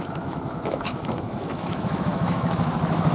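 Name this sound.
engine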